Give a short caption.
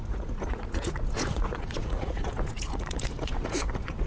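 Close-up mouth sounds of a person eating raw marinated whole shrimp: irregular crunches and cracks as the shells are bitten, between stretches of wet chewing.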